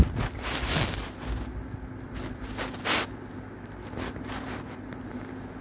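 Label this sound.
rustling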